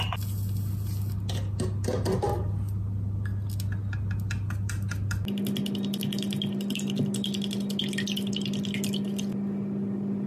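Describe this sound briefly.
Chopsticks clicking against a ceramic bowl and pan as eggs are beaten and the pan is readied.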